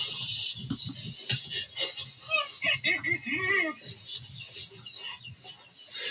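Young white rhinos making faint, short, high squeaking calls, several arched squeaks between about two and a half and four seconds in, as they look for food. Played back through a video call's audio.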